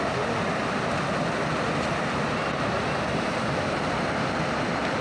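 Water rushing and splashing down a stepped stone cascade into a pool, a steady, even rush.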